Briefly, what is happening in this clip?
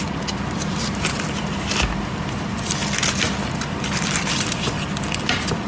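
Cooked zongzi's leaf wrapping being peeled open by hand.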